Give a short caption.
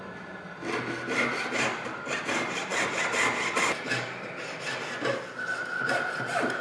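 Jeweler's saw blade cutting through silver wire ring bands on a wooden bench pin.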